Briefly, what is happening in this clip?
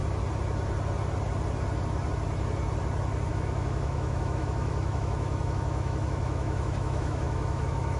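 Caterpillar C15 diesel engine of a Peterbilt 389 running steadily at highway cruising speed, heard from inside the cab along with road noise; a low, even drone with no change in pitch or level.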